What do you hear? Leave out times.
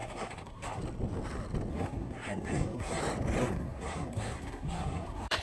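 Electric RC monster truck driving over sand and gravel, its motor and tyres mixed with wind rumbling on the microphone.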